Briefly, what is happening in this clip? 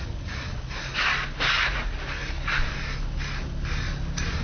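Aerosol spray paint can hissing in short repeated bursts as paint is sprayed onto a motorcycle exhaust pipe.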